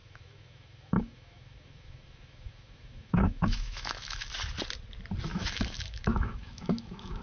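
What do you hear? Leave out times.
Irregular crunching and rustling of dry leaves and brush, as of someone walking through leaf litter among bushes.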